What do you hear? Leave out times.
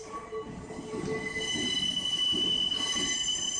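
R62 subway train's steel wheels squealing against the rails as it pulls away, over a low rumble.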